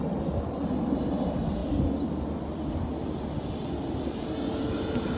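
Twin 64 mm electric ducted fans of a radio-controlled A-10 Thunderbolt II model jet whining in flight overhead. The steady high whine steps down in pitch a little under two and a half seconds in, over a low rumble.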